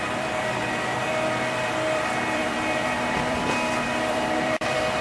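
Engine of a canal work boat running steadily as it motors past, a constant hum with several fixed tones. The sound breaks off for an instant about four and a half seconds in.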